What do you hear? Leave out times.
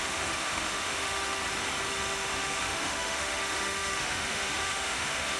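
Roomba robot vacuum running, its motors and suction fan giving a steady whirring hiss with several constant tones, picked up from on top of the machine.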